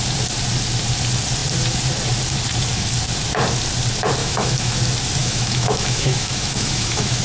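Diced onions sizzling in butter and olive oil in a nonstick sauté pan, stirred with a wooden spoon that knocks sharply against the pan a few times about halfway through. A steady low hum sits under the sizzle.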